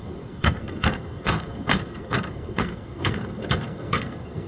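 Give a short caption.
Hammering on a wooden wall.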